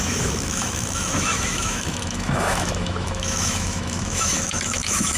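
Water lapping against a kayak hull, with wind rumbling on the microphone. There is a louder whoosh of water about two and a half seconds in and a few light clicks near the end.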